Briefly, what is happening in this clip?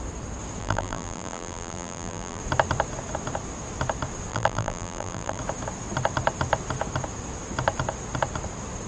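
Honeybees buzzing close around an open hive in irregular bursts, with a rapid rattling flutter. A steady high-pitched insect trill runs behind them.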